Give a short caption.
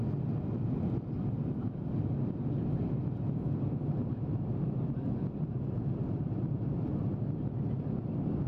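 Steady cabin roar inside an Airbus A330-300 in flight: engine and airflow noise heard at a window seat, deep and even.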